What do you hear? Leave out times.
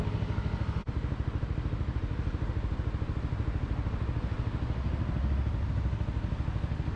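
Yamaha XMAX 300 scooter's single-cylinder engine running under way over a steady rumble of road noise.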